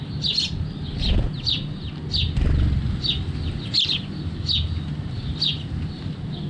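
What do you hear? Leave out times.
House sparrows chirping, many short, rapid chirps from several birds. A few low flutters of wings break in as birds fly in and out.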